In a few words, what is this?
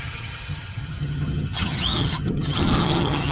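RC car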